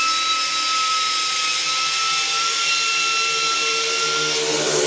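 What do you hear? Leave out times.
Electric jigsaw cutting a curve in a thick wooden board, its motor whining in three runs with short pauses between them.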